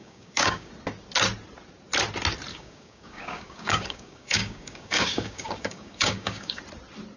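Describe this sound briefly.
Glossy slime being pressed and poked by fingers, giving sharp clicks and pops in an irregular series, more than a dozen, with short quiet gaps between them.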